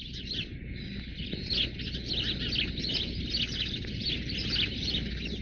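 Many small birds chirping in a dense chorus of quick, high chirps over a dull background rumble.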